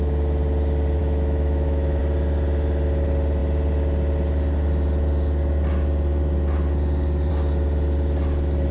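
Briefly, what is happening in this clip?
Mini excavator's diesel engine running steadily, with a strong low hum.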